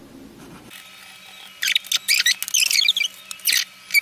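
A fountain pen's broad Jowo nib scratching across paper in a quick run of short strokes, starting about two seconds in and lasting about two seconds after a quiet start. The scratchiness is the nib's feedback, which can be heard as it writes.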